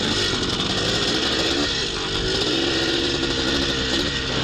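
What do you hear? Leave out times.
Yamaha two-stroke twinshock motocross bike engine recorded on board, revving up and down hard under race riding.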